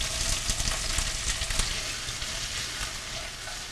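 Sliced onion sizzling in hot ghee with whole spices in a pan as it is stirred with a spatula, the steady frying hiss broken by light scrapes and ticks; it eases slightly near the end.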